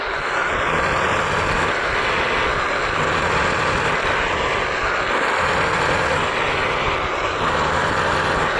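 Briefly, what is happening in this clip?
Vertical milling machine running.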